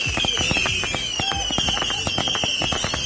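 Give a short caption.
Consumer fireworks going off together: a continuous high-pitched whistle that warbles in quick falling sweeps, over dense crackling from spark fountains.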